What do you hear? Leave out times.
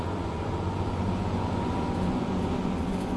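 Mercedes-Benz Citaro 2 LE city bus under way, its Daimler OM 936 h six-cylinder diesel and ZF Ecolife six-speed automatic working.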